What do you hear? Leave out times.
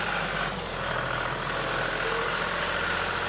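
John Deere 5320 tractor's 2.9-litre four-cylinder PowerTech diesel running steadily as the tractor is driven about. Its engine speed shifts a few times.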